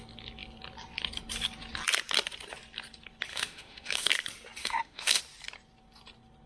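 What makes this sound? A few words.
shrink wrap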